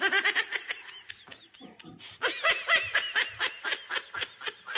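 High-pitched laughter: a fast run of short "ha" sounds, about five a second, that starts and stops abruptly.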